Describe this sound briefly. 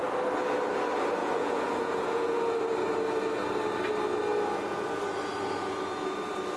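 A JR 201-series thyristor-chopper electric train heard from inside the car as it brakes into a station. Its motor whine falls steadily in pitch as the train slows, over the rumble of wheels on rail, and the sound grows quieter toward a stop.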